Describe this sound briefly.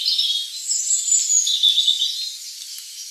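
Songbirds chirping and twittering in thin, high-pitched calls, with a few quick down-slurred notes.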